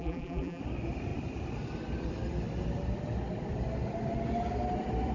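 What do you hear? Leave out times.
Electric commuter train pulling out of the station.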